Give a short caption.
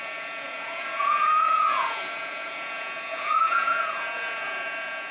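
Craft heat tool blowing steadily with an even motor whine while drying glued decoupage paper.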